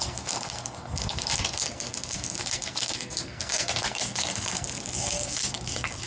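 Foil wrapper of a Dragon Ball Super Card Game booster pack crinkling with irregular crackles as it is worked open by hand, a pack that is hard to open.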